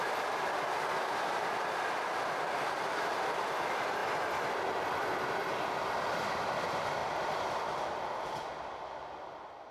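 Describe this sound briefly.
ED4M electric multiple unit passing at speed.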